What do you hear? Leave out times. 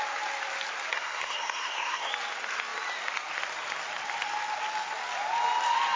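Audience applauding.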